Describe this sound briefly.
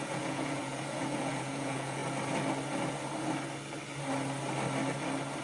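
A cheap 775 DC motor spindle running a 10 mm end mill by belt as it mills metal, with a steady motor hum under rough cutting noise.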